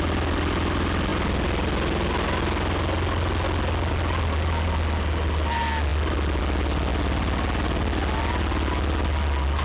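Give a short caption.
Moto Guzzi sidecar outfit under way, heard from inside the sidecar.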